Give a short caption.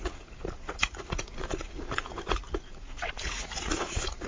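Close-miked mouth sounds of someone biting and chewing a soft baked bun.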